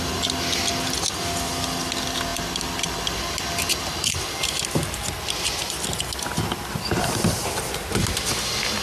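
Small plastic clicks and ticks of a multi-pin wiring connector being handled and pushed into a car door's control module, with a sharper click about four seconds in and two more near the end.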